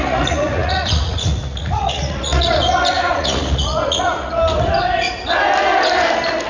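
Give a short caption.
A basketball bouncing on a hardwood gym floor, with voices over it.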